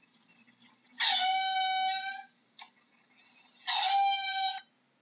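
Mongoose calling twice: two long, steady, high-pitched calls of about a second each, starting abruptly about half a second in and again about three and a half seconds in, the second a little shorter.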